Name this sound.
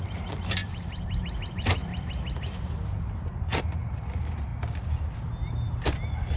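shovel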